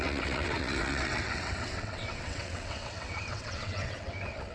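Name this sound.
train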